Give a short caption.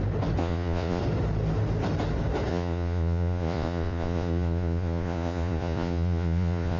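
Cummins diesel engines of a KiHa 85 series railcar running steadily right below.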